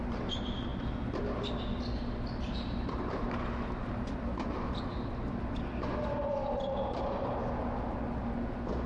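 Scattered tennis ball bounces and racket hits with short high shoe squeaks on a hard court, over a steady low hum.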